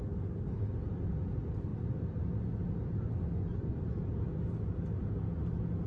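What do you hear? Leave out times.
Airbus A320neo cabin noise at a window seat beside the engine: a steady, low roar of engine and airflow during the descent.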